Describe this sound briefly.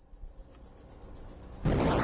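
Insects trilling in a high, fast, even pulse.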